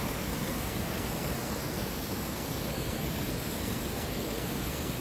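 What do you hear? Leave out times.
Rushing water of a large waterfall heard from a distance, a steady low rumble.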